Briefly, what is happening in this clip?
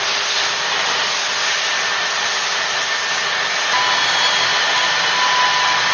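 Woodshop power tools cutting wood: a steady machine hum.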